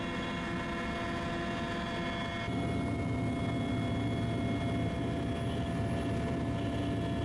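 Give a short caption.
Military Mil Mi-17 transport helicopter in flight, its turbine engines and rotor making a loud, steady drone with several steady whining tones over it, heard from on board. The sound shifts abruptly a few times where shots are joined.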